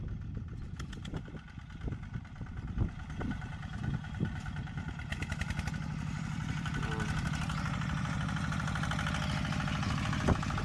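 Khmer-built tractor's engine running steadily under plowing load, getting louder through the second half. A few sharp knocks are scattered through the first half.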